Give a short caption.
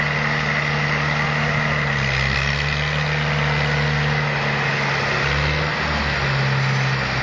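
Fiat 315 tractor's diesel engine running under load, pulling a subsoiler about 50 cm deep in the soil.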